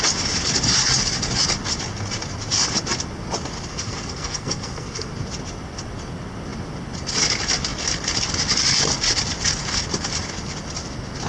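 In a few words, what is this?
fabric rustling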